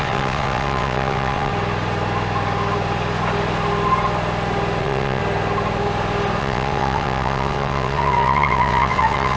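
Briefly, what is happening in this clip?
Tools clattering on a metal mower frame.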